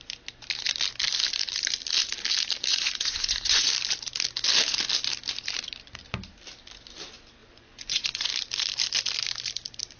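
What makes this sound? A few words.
card pack wrapper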